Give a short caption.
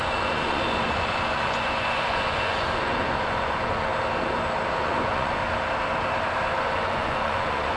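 A heavy diesel truck engine running steadily, a constant hum with several held tones that never changes in pitch or level.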